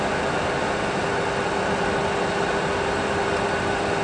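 Steady cockpit drone of a Boeing 737 Classic full flight simulator: an even rushing noise with a steady hum running through it.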